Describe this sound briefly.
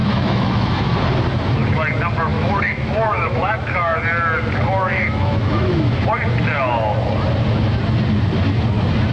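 Race car engines running at speed around the track.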